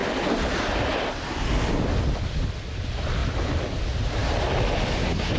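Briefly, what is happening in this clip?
Wind buffeting the microphone of a camera carried by a snowboarder riding down the slope, a heavy continuous rush with uneven swells, over the scrape of the board's edges on hard, icy snow.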